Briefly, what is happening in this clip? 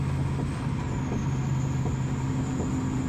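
Duramax diesel with a single-turbo setup, heard from inside the cab while pulling a fully loaded three-car wedge trailer: the engine drones under load while a high turbo whistle climbs as the turbo spools. The whistle drops back and climbs again several times.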